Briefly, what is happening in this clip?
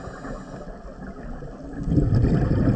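Scuba diver breathing through a regulator underwater.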